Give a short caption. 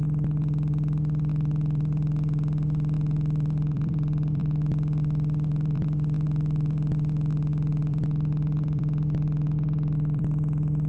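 Steady, unchanging low electrical hum: mains hum on the recording's audio track, with no sound of the truck tipping over.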